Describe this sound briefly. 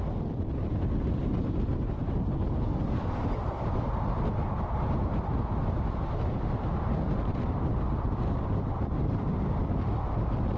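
Indian Railways express train, the Renigunta–Mysuru SF Express, running along the line: a steady, loud noise of the moving train with wind on the microphone.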